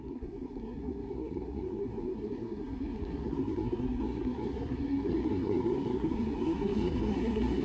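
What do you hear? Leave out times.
NMBS electric multiple unit passing close by.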